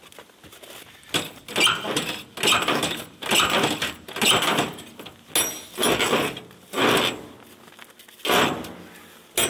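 Footsteps crunching in dry, very cold snow: a steady walking rhythm of about ten steps, a little under a second apart.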